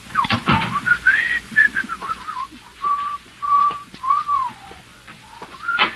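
Someone whistling a tune: single clear held notes joined by slides up and down, over a few scattered light knocks, the loudest about a second in.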